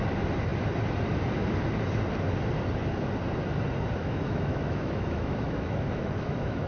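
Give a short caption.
E531 series electric train running, heard from behind the driver's cab.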